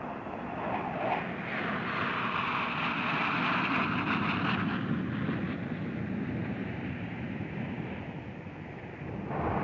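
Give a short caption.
Thunderbirds' F-100 Super Sabre jets flying over in formation.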